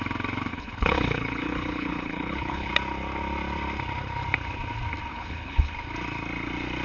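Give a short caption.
A dirt bike engine running as it is ridden over rough trail, its pitch rising and falling as the throttle is opened and closed. Clatter and sharp knocks from the bike's chassis and suspension come through now and then as it hits bumps.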